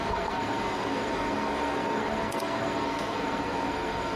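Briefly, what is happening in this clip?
Steady machinery hum with a few held tones, broken by scattered clicks and knocks and three brief metallic rings or clinks.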